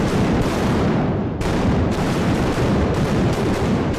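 Sailing warship's cannons firing a rolling broadside: a loud, rapid string of heavy shots, one after another, each running into the next.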